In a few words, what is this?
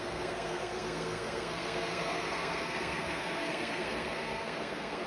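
air mover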